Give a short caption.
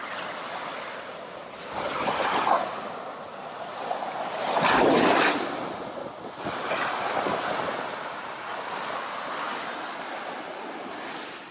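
Ocean surf breaking and washing ashore in several swells.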